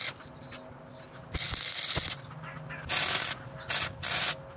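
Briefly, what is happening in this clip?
Electric welder laying a run of short tack welds: about nine bursts of crackling hiss, the first two longer and the rest short, with pauses between.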